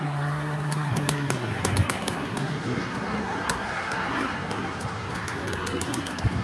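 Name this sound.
pigeon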